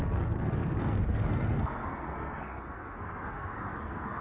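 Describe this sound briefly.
Wind rushing over the camera microphone while riding a bicycle.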